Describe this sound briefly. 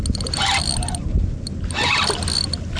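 A hooked fish being fought on a spinning rod: a spinning reel cranked in short spurts.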